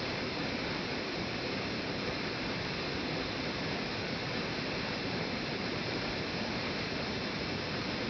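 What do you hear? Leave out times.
Waterfall pouring down a smooth rock face into a pool: a steady, unbroken rush of falling water.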